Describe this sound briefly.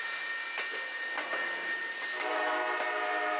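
MBTA commuter rail bilevel coaches rolling past close by, wheels clicking over rail joints, with a steady high ringing tone from the level-crossing signals.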